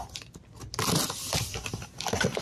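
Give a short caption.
A cardboard shipping box being handled.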